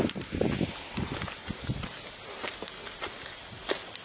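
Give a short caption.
Footsteps of a person walking on a lane, with irregular clicks and knocks from the handheld camera.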